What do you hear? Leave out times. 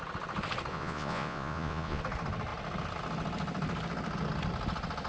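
A boat engine running steadily at idle, with occasional short sharp clicks or knocks.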